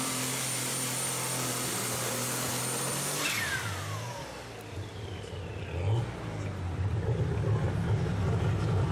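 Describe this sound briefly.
Unlimited Super Stock pulling tractor's turbocharged diesel at full power, with a steady high turbo whine.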